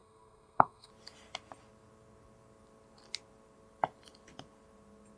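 A chef's knife slicing down through a block of cheese and knocking onto a wooden cutting board: two sharp knocks about three seconds apart, with a few fainter clicks between. Near silence otherwise.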